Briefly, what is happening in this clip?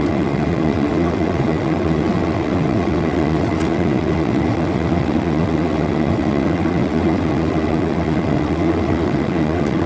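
Boeing 737-800 cabin noise in flight: a steady, unbroken drone of the CFM56 engines and rushing air heard from a window seat, with a thin steady high tone over it.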